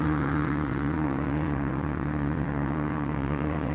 Recorriendo el Camino de Hueso, desde los límites rurales de Mercedes hasta la Ruta Nacional 5
Buenos Aires, Argentina, 17 June 2018